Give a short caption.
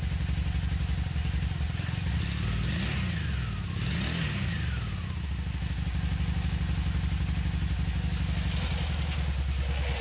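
2002 Honda Magna VF750C's liquid-cooled V4 engine idling steadily through its twin mufflers just after a cold start.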